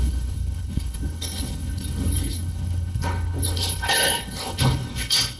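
Plastic bag rustling as a new chrome basin mixer tap is unwrapped, then the metal tap clinking and knocking several times as it is handled, the sharpest clink about three and a half seconds in.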